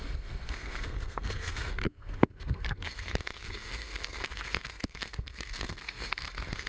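Typhoon wind and driving rain: a low wind rumble buffeting the microphone, two sharp knocks about two and two and a half seconds in, then a steady hiss of rain with crackling.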